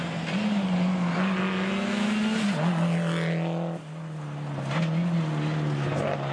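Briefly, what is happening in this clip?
Subaru Impreza WRX STI rally car's turbocharged flat-four engine driven hard on a stage. Its note climbs and drops again and again as it accelerates, shifts and slows for bends, with a few sudden breaks in the sound.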